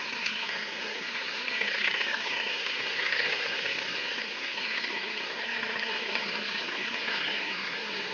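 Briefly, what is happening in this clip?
Distant diesel locomotive of an approaching freight train, heard as a steady engine sound that swells and eases a little, with no horn.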